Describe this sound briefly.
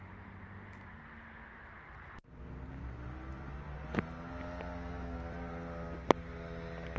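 An engine running steadily.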